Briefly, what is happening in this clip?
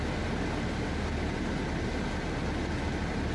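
Heavy rain falling on a car's roof and windscreen, heard from inside the cabin over the steady low hum of the car's engine.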